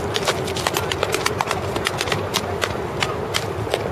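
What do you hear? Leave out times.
Step dancing: a fast, uneven run of sharp hand claps, body slaps and foot stomps, dozens of hits, over a steady outdoor hum.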